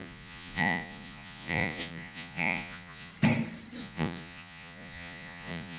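Five sharp knocks about a second apart, each with a short metallic ring, from hands working at an open refrigerator while cleaning it; fainter small knocks follow.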